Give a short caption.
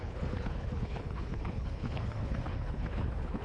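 Hoofbeats of an eventing horse moving at speed over grass on a cross-country course, under heavy wind buffeting on a helmet-mounted camera.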